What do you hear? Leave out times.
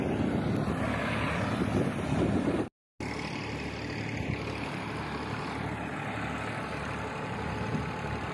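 Massey Ferguson 241 tractor's three-cylinder diesel engine running steadily under load, pulling a rotavator through wet mud.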